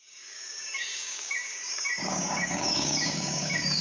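Outro soundtrack of nature sounds fading in from silence: a steady high insect chorus with a bird chirping about twice a second. About two seconds in, a lower, rough sound joins.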